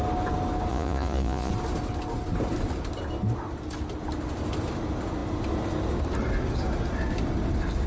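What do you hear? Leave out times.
Inside a moving intercity coach on the highway: the steady low rumble of the engine and tyres.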